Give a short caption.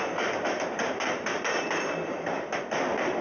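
Train wheels clattering over rail joints.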